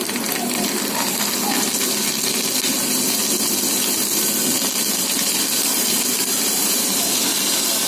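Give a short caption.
Small batch of potato sticks deep-frying in a miniature pan of hot oil: a steady sizzling and bubbling, with a few faint clicks.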